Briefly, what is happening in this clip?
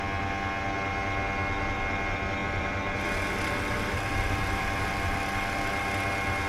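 Whirring of small electric motors, like a robot's servos.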